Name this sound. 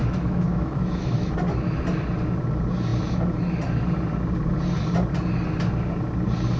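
machine hum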